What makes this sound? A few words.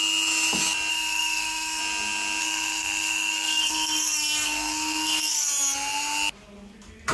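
power tool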